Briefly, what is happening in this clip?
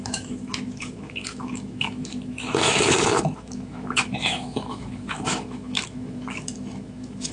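Close-miked eating of bún riêu crab noodle soup: steady wet chewing with many small mouth clicks.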